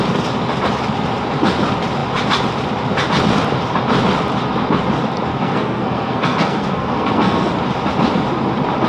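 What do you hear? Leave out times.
A Class 165 diesel multiple unit running at speed, heard from inside the carriage.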